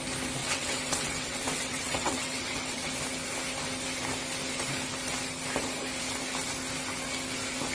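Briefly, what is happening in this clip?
Chola puri deep-frying in hot oil in a kadai: a steady sizzle while a slotted ladle presses it down so it puffs up, with a few faint clicks.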